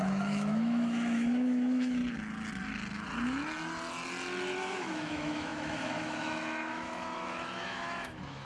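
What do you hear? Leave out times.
Race pickup truck's engine revving hard up the hill.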